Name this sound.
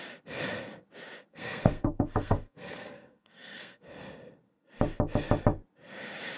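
door knocking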